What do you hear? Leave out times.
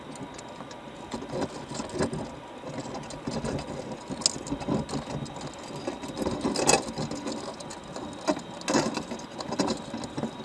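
Underwater, a dense irregular crackle of clicks and taps from crabs working at the bait and climbing the wire mesh of a crab trap.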